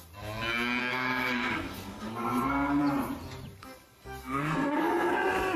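Holstein dairy cows mooing: three long moos in a row, each rising and then falling in pitch.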